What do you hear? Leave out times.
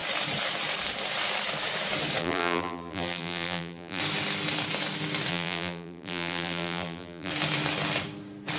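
Electric arc welding on steel.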